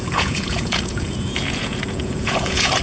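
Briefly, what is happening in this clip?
Hands sloshing and splashing in shallow water among wet grass, with irregular splashes and rustles. A steady low rumble runs underneath.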